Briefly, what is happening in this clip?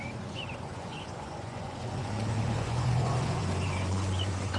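A car driving past on a street.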